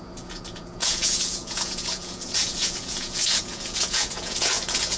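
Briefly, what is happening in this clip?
A trading card pack being handled and opened: rustling and crinkling of the wrapper.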